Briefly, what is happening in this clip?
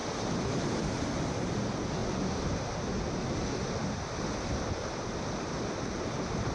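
Loud, steady rushing of whitewater rapids heard from a packraft on the river, running at about 950 cfs, with spray and wind buffeting the microphone.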